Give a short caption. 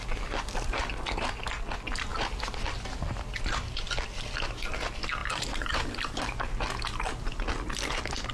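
Close-miked crunchy chewing and biting.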